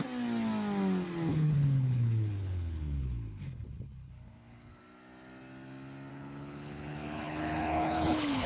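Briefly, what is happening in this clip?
Honda Integra four-cylinder VTEC engines through loud exhausts, three cars in turn.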